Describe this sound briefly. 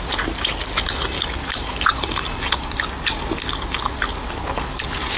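Close-miked biting and chewing of a cheese-filled dumpling: wet mouth smacks and small sharp clicks, coming irregularly throughout.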